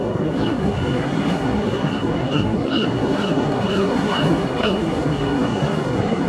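Gulls calling in a quick run of short, downward-sliding cries, about three a second, over a steady wash of sea surf.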